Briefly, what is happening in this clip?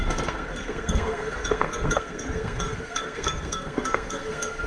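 A small bell jingling continuously as it is shaken, over the rough rumble of fat-bike tyres rolling down a dirt trail.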